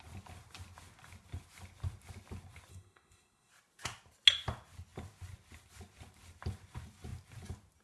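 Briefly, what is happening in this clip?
Wooden rolling pin rolling out a stuffed radish paratha on a round wooden board: runs of low rubbing rolls broken by short pauses, with a few sharp knocks.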